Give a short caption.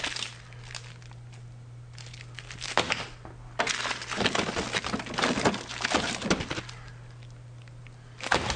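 Frozen pizzas in plastic wrap being shuffled and pulled out of a freezer drawer: the packaging crinkles and crackles and the frozen packs knock together, in three spells.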